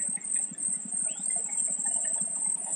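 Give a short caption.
A steady, high-pitched insect chorus, crickets or cicadas, drones throughout. Scattered short chirps and trilled calls of small birds sound beneath it.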